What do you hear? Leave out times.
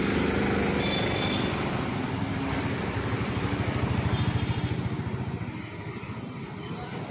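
Road traffic with an MSRTC bus passing close.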